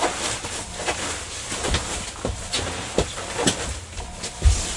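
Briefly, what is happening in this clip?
Bedding being handled: a puffy comforter insert and a linen duvet cover rustling and swishing as they are rolled up together on a bed.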